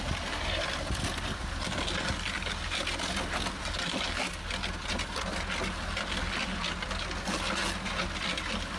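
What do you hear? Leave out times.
Pan-type concrete mixer running with a steady low hum, its paddles churning wet concrete with gravel, giving constant rattling and scraping clicks as the batch empties through the chute into a wheelbarrow.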